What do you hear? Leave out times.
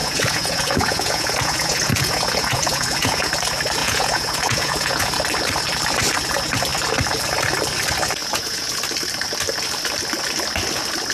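Water trickling steadily.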